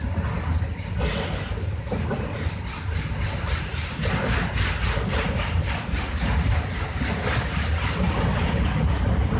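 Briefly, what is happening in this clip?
Freight train of autorack cars rolling slowly past, with steel wheels rumbling on the rails and irregular clanks and rattles from the cars.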